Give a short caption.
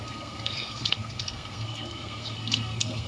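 Pakora batter deep-frying in hot oil in a kadhai over a wood fire: a steady sizzle with scattered pops and crackles.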